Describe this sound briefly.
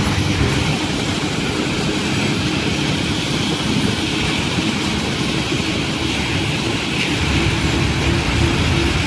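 PKP Cargo ET22 six-axle electric freight locomotive hauling a long train of open coal wagons past, with a steady electric hum over rolling wheel noise.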